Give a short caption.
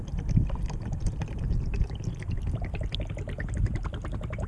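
Water sloshing and gurgling around a small waterproofed camera as a Lego boat fills and sinks, heard muffled through the housing.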